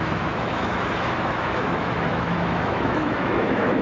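Steady engine and traffic noise, growing slightly louder near the end.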